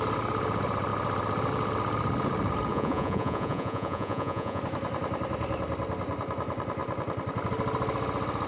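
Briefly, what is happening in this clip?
Royal Enfield motorcycle engine running steadily while being ridden.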